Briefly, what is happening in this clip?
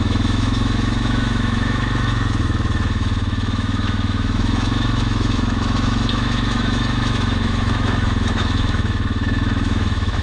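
ATV engine running steadily under way over loose gravel and rocks, with the tyres crunching on the stones.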